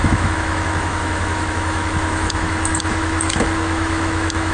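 Computer mouse clicking a few times, single and paired light clicks from about halfway through, over a steady electrical hum and microphone hiss.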